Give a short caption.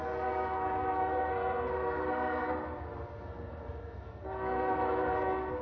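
Norfolk Southern locomotive's multi-note air horn sounding five blasts as the train approaches, the last four in the long, long, short, long pattern for a grade crossing, over a steady low rumble from the train.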